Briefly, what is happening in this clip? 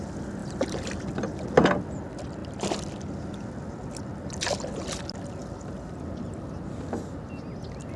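Water moving against a small wooden boat.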